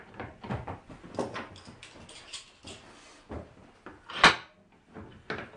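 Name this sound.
sanding block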